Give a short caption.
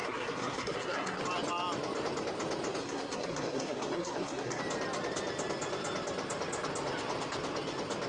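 Wildcat's Revenge roller coaster train climbing its chain lift hill: a steady, rapid clatter of the lift chain and the anti-rollback dogs clicking over the ratchet, with faint rider voices behind.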